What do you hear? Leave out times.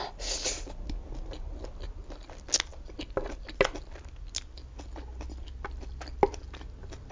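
Close-miked chewing of a mouthful of chicken chowmein noodles. Short sharp clicks run through it, from a fork working on a metal tray.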